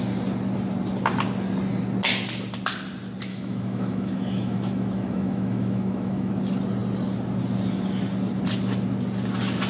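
Eating and shell-peeling sounds: a few sharp clicks and crackles as gloved hands peel boiled shrimp and pick at corn. The loudest is a cluster of clicks about two to three seconds in, over a steady low hum.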